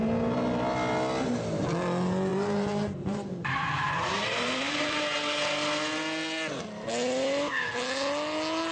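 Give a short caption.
Drift cars, BMW E30 3 Series among them, sliding through a track: engines revving hard and dropping back in quick swells, with long stretches of tyre squeal from the sliding rear wheels. The sound cuts abruptly a few times from one pass to the next.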